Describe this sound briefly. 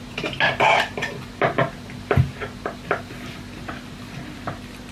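Irregular clinks and light knocks of a small glass chopper jar and its lid being handled as pieces of cut chilli are dropped into it, some clinks ringing briefly.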